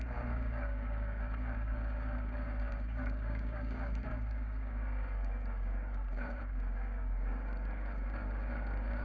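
Engine of a ridden off-road vehicle running steadily as it crosses rough grass, its pitch drifting slightly with the throttle, with a heavy low rumble.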